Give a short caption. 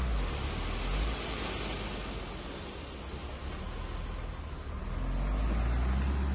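A bulldozer's diesel engine working.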